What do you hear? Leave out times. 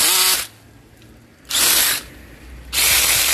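Mini chainsaw attachment driven by a 12 V cordless drill/driver, its chain cutting slowly and with great difficulty through a thick tree branch.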